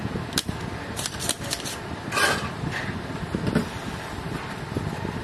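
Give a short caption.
Sharp clicks and knocks of bench repair tools, a spring desoldering pump and a soldering iron, against an inverter circuit board over a steady background hum.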